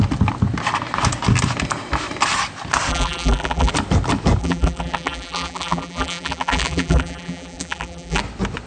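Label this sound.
plastic bag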